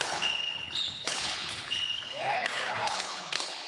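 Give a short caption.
Badminton rally in a sports hall: repeated sharp strikes of rackets on the shuttlecock and short squeaks of court shoes on the hall floor, echoing in the hall.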